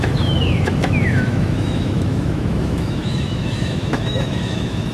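Two short, high-pitched animal calls, each falling in pitch, come about half a second in. They are followed by a long, steady, thin high whine. Low rumbling noise runs underneath.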